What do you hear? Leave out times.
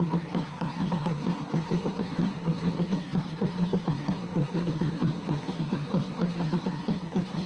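Live Afro-Haitian hand drumming: a drum ensemble playing a fast, dense, steady rhythm.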